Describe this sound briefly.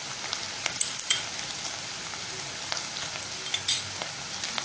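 Chopped shallots and curry leaves sizzling in oil in a nonstick kadai.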